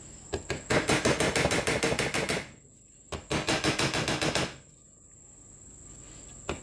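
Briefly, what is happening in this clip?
Metal motor housing of an old Hitachi G13S1 angle grinder rapped hard and fast against the steel jaw of a bench vise to knock the armature loose.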